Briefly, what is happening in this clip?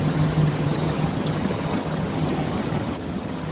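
Black redstart nestlings begging for food from a parent at the nest: a rapid stream of very high, thin calls.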